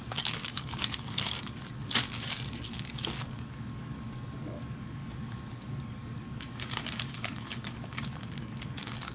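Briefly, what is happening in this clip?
Clear plastic bags crinkling as plastic miniatures are handled and taken out of them.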